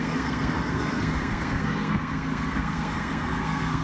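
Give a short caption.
An engine running steadily under a dense rushing noise, holding a low, even drone with no change in speed.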